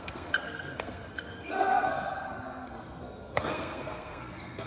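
Badminton rackets striking the shuttlecock during a fast doubles rally: several sharp hits a second or more apart, the loudest about three and a half seconds in, ringing in a large hall.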